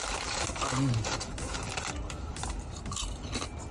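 Close-up eating sounds during a mukbang: chewing with scattered crunches and crackles, and a short low hum about a second in.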